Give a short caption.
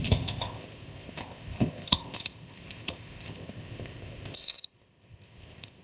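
Socket ratchet wrench clicking in short, irregular runs as it turns a rear brake caliper bolt.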